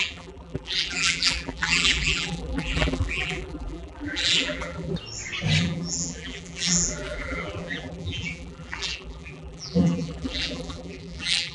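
Mynas and crows calling: short harsh squawks and chirps, one after another and overlapping, with a quick run of about five falling notes near the end.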